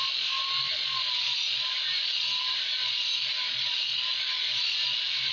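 Homemade disc sander, a sewing-machine motor turning a sanding disc, grinding a piece of wood pressed against it: a steady, loud rasping hiss of abrasive on wood. Under it the motor's whine sits a little lower in pitch while the disc is loaded.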